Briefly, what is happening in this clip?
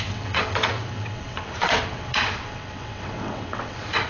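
Scattered clicks and knocks of a metal tire wrench being picked up and handled.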